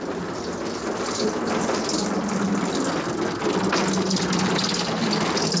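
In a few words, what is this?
lawn mower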